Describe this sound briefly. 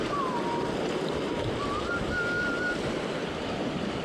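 Sea swell washing and surging around coastal rocks, with wind buffeting the microphone. A faint, wavering high whistle comes and goes over it.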